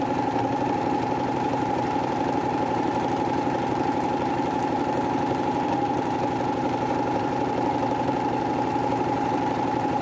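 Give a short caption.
Domestic electric sewing machine stitching a seam through fabric, running at a steady speed with a constant motor whine.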